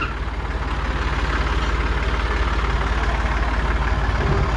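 Tractor engine idling steadily, an even low beat of firing strokes, while its rear lift is being lowered.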